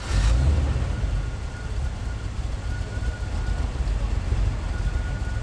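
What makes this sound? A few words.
car engine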